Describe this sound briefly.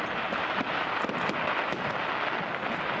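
Aerial fireworks going off: a dense, continuous crackle scattered with many sharp pops as the shells burst.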